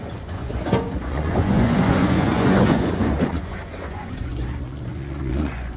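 Jeep Wrangler Rubicon's engine revving under load in first gear while climbing a rock ledge, with a rush of tyre spin and scattering gravel about one and a half seconds in. A sharp knock, like the underside or a tyre striking rock, comes just after half a second in, and the engine revs rise again near the end.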